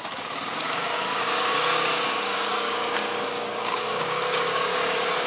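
Engines of a small motorcycle and a pedal-start moped running at low revs, a steady engine note, as the two machines set off together.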